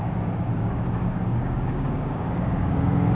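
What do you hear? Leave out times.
1967 Volkswagen 21-window bus under way, heard from inside the cabin: its rear-mounted air-cooled flat-four engine runs steadily and smoothly over road noise.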